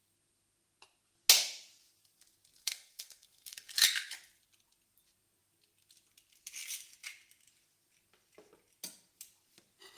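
A kitchen knife blade strikes a raw egg's shell sharply about one and a half seconds in, the loudest sound here, followed by a run of cracks and clicks as the shell is broken open over a glass bowl. Near the end come a few lighter taps and clicks as eggshell halves are set down on the table.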